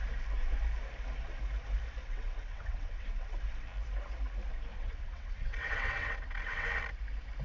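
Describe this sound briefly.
Wind buffeting an action camera's microphone over the steady rush of water along the hull of a keelboat sailing fast under spinnaker.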